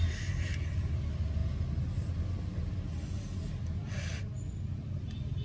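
Vaping on a Zeus X clone rebuildable tank atomizer: short breathy hisses of drawing and exhaling, one near the start and another past the middle, over a steady low rumble.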